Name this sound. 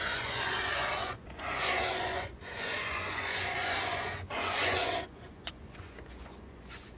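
craft knife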